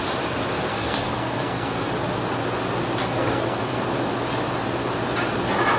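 Loud, steady rushing noise of kitchen ventilation with a low hum, broken a few times by short metal clinks of duck hooks knocking on a steel hanging rail.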